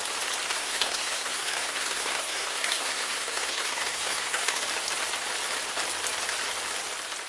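Steady rain-like hiss with scattered light ticks, fading out near the end.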